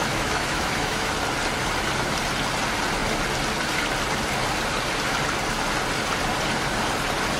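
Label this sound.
rain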